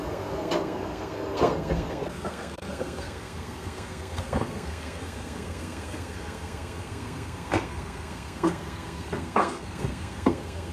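Steady low mechanical rumble with about seven short, sharp knocks and slaps, several close together near the end, as dough balls are handled and set down on a flour-dusted board.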